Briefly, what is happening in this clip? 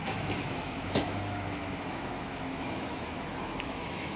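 Steady low rumble of heavy vehicles and machinery.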